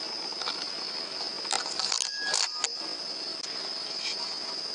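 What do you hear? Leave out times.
Night insects chirring steadily at a high pitch.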